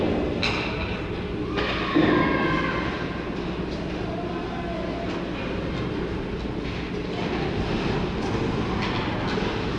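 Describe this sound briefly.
Indoor ice hockey rink during play: a steady low hum fills the arena.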